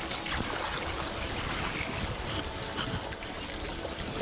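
Wind buffeting the microphone over the wash of sea waves, a steady rushing noise with a heavy low rumble.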